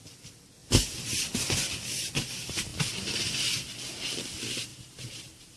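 A cat tussling with a rubber ball: hissy, scratchy noise in uneven strokes, after a sharp click about half a second in.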